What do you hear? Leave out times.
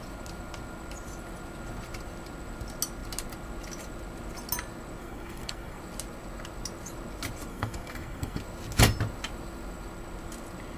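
Small scattered clicks and light rattles of hands working a stock AMD CPU cooler's clip onto the motherboard's retention bracket.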